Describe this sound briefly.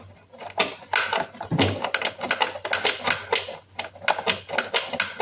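A few separate clicks.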